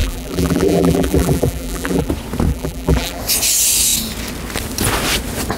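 Gloved hands twisting the cap of a plastic Coca-Cola bottle, with small crinkles and clicks, then a short hiss of gas escaping about three and a half seconds in as the seal breaks. The hiss is the carbonation of a Coke that was shaken up and chilled in freezing air being released.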